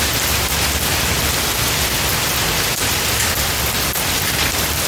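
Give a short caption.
Steady rain falling on leaves, with scattered sharper drop hits standing out from the even hiss.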